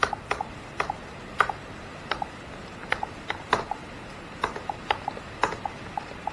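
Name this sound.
keyboard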